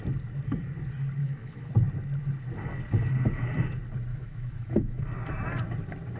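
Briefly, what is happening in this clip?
Water rushing along a Viper sportboat's hull and wind buffeting the microphone as the boat sails, with a steady low rumble.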